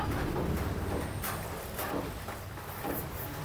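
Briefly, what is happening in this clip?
Scattered light clicks and taps of hands handling food and utensils, over a steady low hum.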